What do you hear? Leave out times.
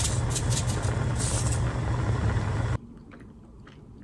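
A pot of dough-flake soup at a rolling boil on a gas burner: a steady bubbling and flame noise with a low hum.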